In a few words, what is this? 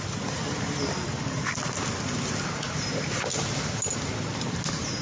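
forest ambience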